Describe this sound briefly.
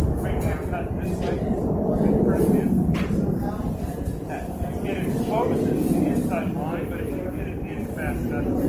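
Steady low wind noise buffeting the microphone.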